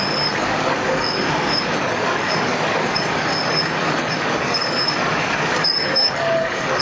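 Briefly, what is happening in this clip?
Military Humvees and a military cargo truck driving slowly past in a parade, engines running steadily, over the continuous chatter of a sidewalk crowd.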